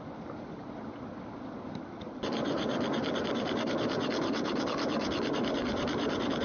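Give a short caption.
A freshwater mussel shell scraped rapidly back and forth on a flat stone, a dense rasping grind that grinds its edge into a cutter for arrow shafts.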